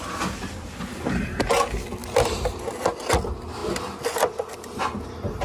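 Handling noise from a camera being moved and set in place: irregular sharp knocks and taps, about half a dozen, with rubbing in between.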